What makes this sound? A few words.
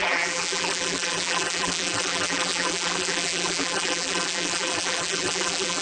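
power hammer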